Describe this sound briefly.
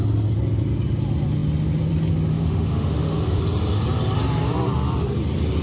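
Open-wheel dirt modified race cars running hot laps on a dirt oval. Their V8 engines are loud and continuous, rising and falling in pitch as they accelerate down the straights and back off into the turns.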